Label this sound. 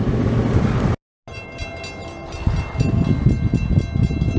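freight train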